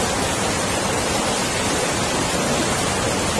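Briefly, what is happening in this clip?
Steady rushing of water flowing through a concrete culvert, an even hiss with no breaks.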